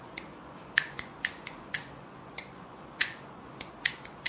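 Finger snaps, about a dozen sharp snaps at uneven intervals, some close together and some further apart: an irregular, changing rhythm rather than a steady beat.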